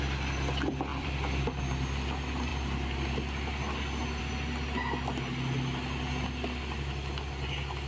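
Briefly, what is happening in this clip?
MAN TGS 40.440 heavy truck's six-cylinder diesel engine running steadily, a deep, constant drone with a faint steady high whine above it.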